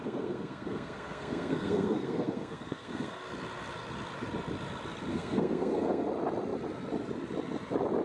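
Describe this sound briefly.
Kubota four-wheel-drive tractor's diesel engine running steadily under load as its rear rotary tiller churns through a flooded paddy, with uneven gusts of wind on the microphone.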